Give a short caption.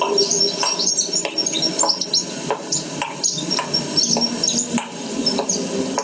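Ambient sound-art soundtrack.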